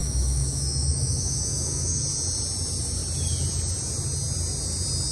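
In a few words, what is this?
insects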